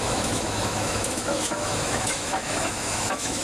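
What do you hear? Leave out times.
Somerset & Dorset Joint Railway 7F 2-8-0 steam locomotive 53808 pulling away and passing close by with its train. Loud steam hiss from the open cylinder drain cocks comes and goes over a continuous rumble, with knocks and the clatter of wheels on rail joints as the locomotive and coaches go past.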